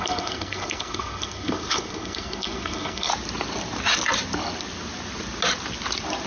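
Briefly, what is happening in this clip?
Close-up eating sounds of a person chewing instant noodle soup and fried tofu, with wet mouth noises and occasional short clicks.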